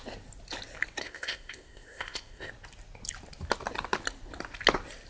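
Soft close-up chewing of a crunchy chocolate-coated cookie snack (Meiji Takenoko no Sato, White & Cocoa), a scatter of small crunches and crackles.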